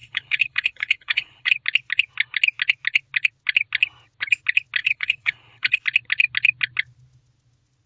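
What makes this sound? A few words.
barn owl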